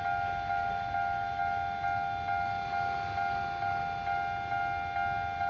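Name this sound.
crossing bell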